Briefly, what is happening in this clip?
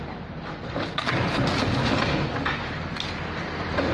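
Komatsu PC78UU excavator's diesel engine running under load.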